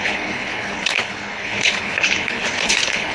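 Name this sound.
paper liners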